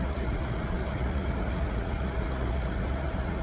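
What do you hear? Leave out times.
Steady low rumbling background noise with a faint constant hum, unchanging throughout.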